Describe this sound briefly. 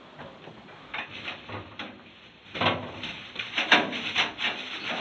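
Handling noise of someone coming in through a wooden door with a bag: a few scattered clicks and knocks.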